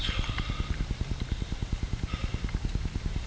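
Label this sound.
motorcycle engine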